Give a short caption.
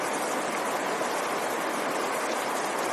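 Fast, shallow mountain stream rushing and splashing over boulders: a steady, unbroken rush of water.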